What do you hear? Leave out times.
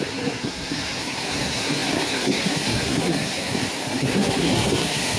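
Gusty wind buffeting the microphone, with waves washing against the shore.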